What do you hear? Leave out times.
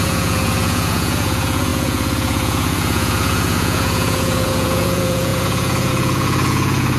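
Changfa single-cylinder diesel engine running steadily, belt-driving a 6N70 rice mill that is milling, the mill's whirring mixed in with the engine.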